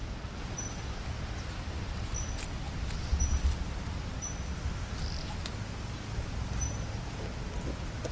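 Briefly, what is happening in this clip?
Outdoor ambience: wind rumbling on the microphone.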